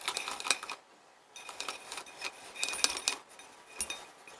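Warm almonds, walnuts and sesame seeds poured from a pan into the stainless-steel bowl of an electric grinder, rattling and pattering against the metal with a faint metallic ring. Clinks of metal on metal come first, as the grinder lid is lifted off.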